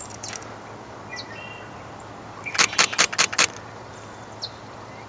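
A camera shutter firing a rapid burst of about six or seven clicks in under a second, about two and a half seconds in. Faint short bird chirps sound around it.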